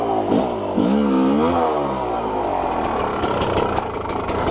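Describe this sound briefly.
Dirt bike engine, coming in abruptly and revved up and down in repeated throttle blips, with steadier running in between.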